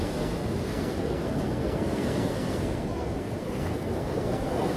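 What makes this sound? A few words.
ocean waves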